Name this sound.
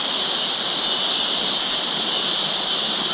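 insects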